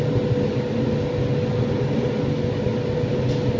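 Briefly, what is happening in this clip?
Steady fan hum, with a constant mid-pitched tone over a low rumble.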